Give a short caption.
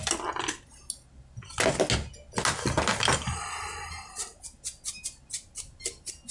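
Knocks and clicks of plastic and metal parts as the carburetor is lifted out of an Oleo-Mac 937 chainsaw and handled.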